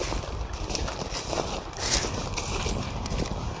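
Footsteps of a person walking at an even pace, crossing grass onto a dirt path, with light rustle from the handheld camera.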